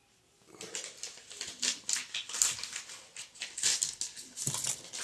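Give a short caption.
Soft rustling and crinkling handling noise from a phone held close while the person moves, with scattered small ticks.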